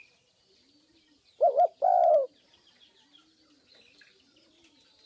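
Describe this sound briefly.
Spotted dove cooing.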